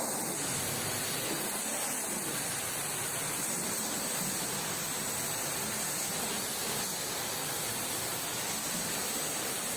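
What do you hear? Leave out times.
High-pressure washer jet spraying against the tarpaulin side of a truck trailer.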